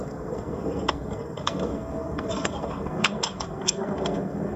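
Scattered light metallic clicks and ticks of bolts and an open-end wrench as a headlight is tightened onto its bracket on the fork, over a steady mechanical hum that grows louder near the end.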